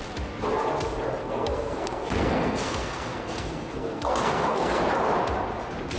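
A bowling ball lands on the lane with a thud about two seconds in and rolls. About four seconds in it strikes the pins with a loud crash of pins that dies away over a couple of seconds. Another loud burst of noise starts near the end.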